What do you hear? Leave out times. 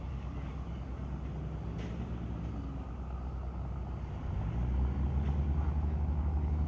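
A motor vehicle engine running low and steady.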